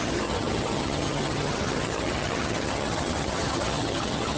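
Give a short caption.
Waterfall pouring over a rock ledge into a stony pool: a steady rush of falling water.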